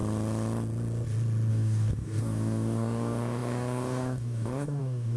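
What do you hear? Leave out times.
1959 Triumph TR3A's four-cylinder engine heard from the open cockpit, driven hard. The note climbs with the revs and drops sharply several times at gear changes.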